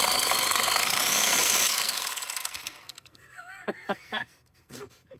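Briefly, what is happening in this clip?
Cordless reciprocating saw cutting through a steel exhaust pipe with a blade not meant for metal.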